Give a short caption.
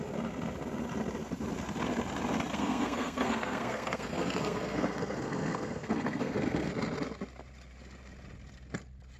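Homemade tracked remote-control snow plow running on its DC electric drive motors as it pushes snow with its blade.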